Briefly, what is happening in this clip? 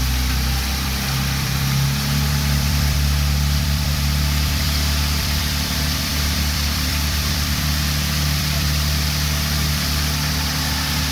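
Outboard motor of a coach's launch running steadily at cruising speed.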